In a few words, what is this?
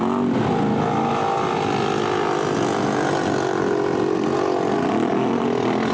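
ATV engine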